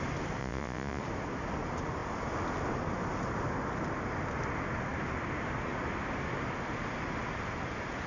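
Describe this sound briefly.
Steady rush of ocean surf breaking offshore and washing up a sandy beach.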